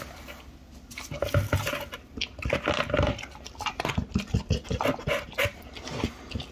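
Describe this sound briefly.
Chocolate Labrador eating kibble from a plastic slow feeder bowl: irregular bursts of clicking as food and muzzle knock against the plastic fins, with chewing and snuffling in between.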